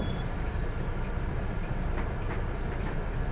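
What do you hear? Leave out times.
Steady low rumble of a city bus heard from inside the cabin.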